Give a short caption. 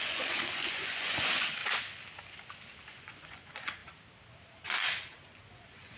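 Oil palm fronds being hacked and torn with a long-poled harvesting sickle (egrek).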